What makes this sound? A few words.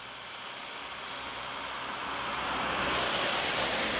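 wind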